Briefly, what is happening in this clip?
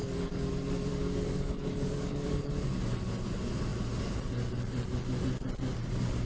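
Sport motorcycle engine heard from on board while riding at speed; its pitch holds and climbs with the throttle.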